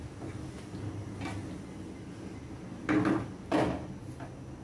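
Metal cooking utensils and pots clattering on the stove, with two loud knocks about three seconds in, over a low steady hum.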